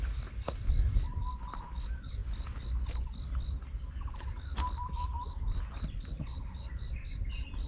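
Rural outdoor ambience: an insect chirping steadily about three times a second, with two short runs of repeated bird notes, over a low rumble.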